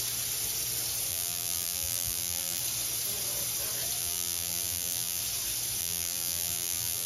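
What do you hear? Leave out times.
Kitchen pull-down faucet running a steady stream of water into a stainless-steel sink.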